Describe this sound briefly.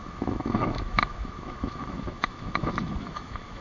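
Small stream running over a low weir, a steady wash of water.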